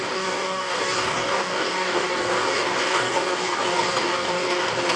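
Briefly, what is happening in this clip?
Countertop blender running steadily on its blend setting, its motor whirring as it purees frozen strawberries, cottage cheese and milk into a thick shake.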